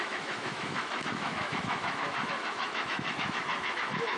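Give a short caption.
Double-headed steam locomotives, BR Standard 'Britannia' Pacific 70000 leading an LNER A4 Pacific, working away under load.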